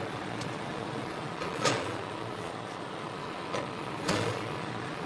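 Clay casserole pots being set on a metal oven rack: several light knocks and clinks, the loudest about one and a half seconds in, over a steady background hum.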